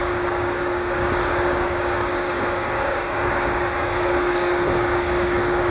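Steady drone from an oil tanker's funnel while its slow-speed diesel runs: a constant hum over an even rushing noise.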